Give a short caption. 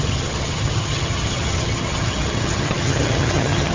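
Steady outdoor rushing noise with a low rumble.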